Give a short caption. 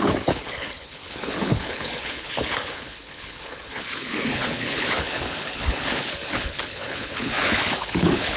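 Insects chirping in rapid, evenly spaced high-pitched pulses, with rustling of leaves and vines and a few soft knocks as vegetables are picked among the plants.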